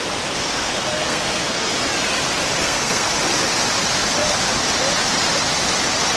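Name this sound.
waterfall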